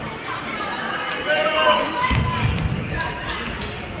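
Voices of spectators and players echoing in a school gymnasium during a basketball game, with a cluster of low thuds of a basketball bouncing on the hardwood court between two and three seconds in.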